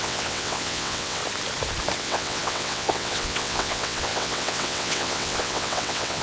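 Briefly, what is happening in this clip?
Steady rain: a soft, even hiss with many small ticks of single drops landing at random.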